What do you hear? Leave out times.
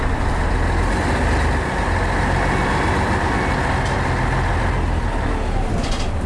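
Scania N113CRB bus's 11-litre six-cylinder diesel and Voith automatic gearbox working under way, heard from inside the saloon.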